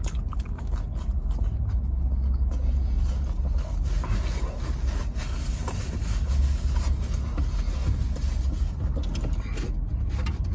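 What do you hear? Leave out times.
Eating sounds, chewing with scattered small clicks and rustles, over a steady low rumble inside a car's cabin.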